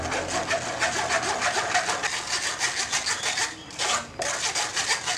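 Steel spoon scraping and pressing blended pomegranate pulp against a stainless-steel mesh strainer in quick, rhythmic rasping strokes, with a brief pause about three and a half seconds in.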